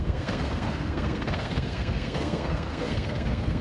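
NH90 military transport helicopter running on the ground with its rotors turning: a steady, loud rotor beat with a thin high whine above it.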